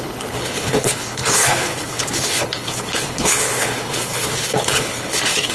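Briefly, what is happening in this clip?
A sheet of origami paper being folded by hand: faint, irregular rustling and crinkling, with scattered sharp crackles as folds are pressed into creases.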